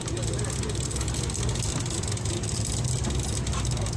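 Steady low drone of the fishing boat's engine running, with voices in the background.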